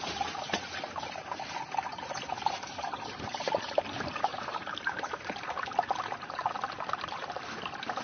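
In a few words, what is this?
water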